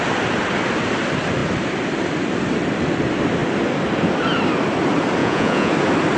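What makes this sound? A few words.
sea waves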